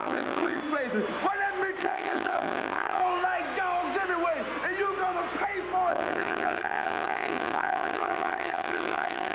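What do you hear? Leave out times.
Only speech: a man talking without pause.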